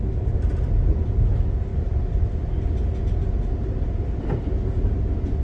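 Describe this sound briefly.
Amtrak passenger train rolling at speed, heard from inside the passenger car.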